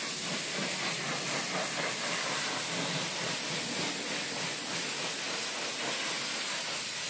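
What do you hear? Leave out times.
High-pressure washer jet spraying water onto a car's painted bodywork: a loud, steady hiss of water striking the metal panels.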